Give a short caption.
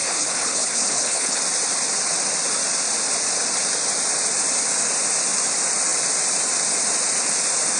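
Small waterfall pouring onto rocks and into a pool.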